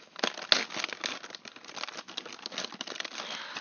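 Plastic zipper-seal bag and tissue paper crinkling and crackling as hands pull the bag open and dig through the tissue, with a sharper click about half a second in.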